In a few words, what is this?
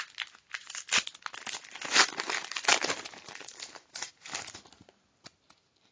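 foil wrapper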